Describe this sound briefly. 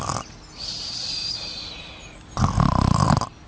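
Cattle mooing: two short calls.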